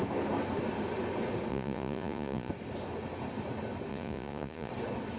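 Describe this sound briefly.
Running noise of an Indian Railways train heard from aboard at speed: a steady rumble of wheels on rail, with a few faint clicks.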